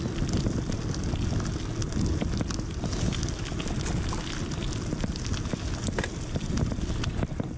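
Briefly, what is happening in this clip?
Wind buffeting the camera's microphone over the crunch and rattle of mountain-bike tyres rolling fast down a gravel road.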